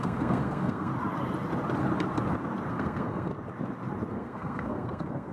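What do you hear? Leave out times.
Steady running rumble of a 10¼ inch gauge miniature railway train's coaches rolling along the track, heard from on board the rear coach, with a few sharp clicks.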